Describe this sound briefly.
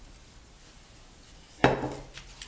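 Handling clatter of a cut-open tomato-can windscreen and small brass white-gas stove: several sharp knocks and metallic clinks.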